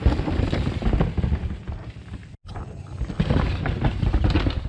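Downhill mountain bikes clattering over a rock garden: tyres, chains and suspension rattling and knocking on rocks in a dense run of impacts. The sound cuts out for an instant about halfway, then a second bike clatters through.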